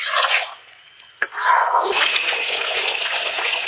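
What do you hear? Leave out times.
Chicken gravy simmering and sizzling in an open pan, over a steady high-pitched drone.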